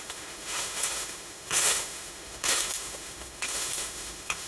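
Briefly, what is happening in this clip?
Sickle chopping at bamboo and brush.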